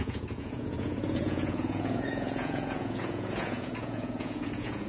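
A motorcycle engine running steadily, with a pulsing low note that rises a little in pitch about a second in.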